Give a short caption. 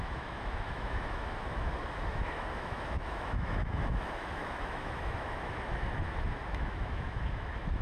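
Wind buffeting the microphone of a camera riding on a moving bicycle: a loud, gusty low rumble that rises and falls throughout, with a steady hiss of tyres rolling on asphalt beneath it.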